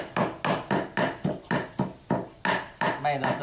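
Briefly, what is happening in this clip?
Heavy cleaver chopping duck meat on a wooden chopping block.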